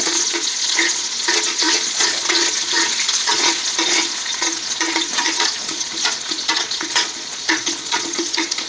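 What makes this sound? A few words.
frying garlic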